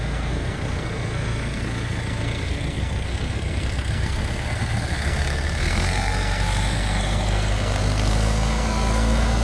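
Mahindra Yuvo 575 DI tractor's diesel engine running as it hauls a loaded trolley. The engine grows louder about halfway through and rises in pitch near the end as it is revved up.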